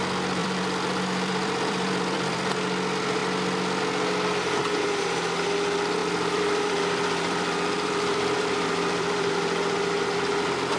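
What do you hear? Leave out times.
The engine of a 7¼-inch gauge miniature GP40 locomotive running steadily as it hauls the train, a continuous drone with an even rushing noise of the running train over it.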